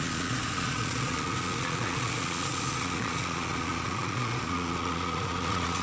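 Hitachi EX200 crawler excavator's diesel engine running steadily.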